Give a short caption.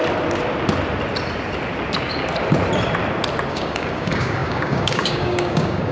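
Table tennis ball clicking sharply off bats and the table in a large hall, in bursts of rallies.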